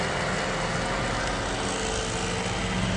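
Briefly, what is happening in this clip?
Heavy truck engines running steadily.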